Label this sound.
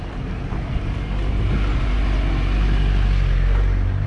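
vehicle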